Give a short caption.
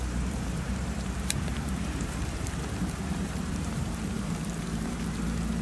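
Jenbacher-built diesel railcar approaching.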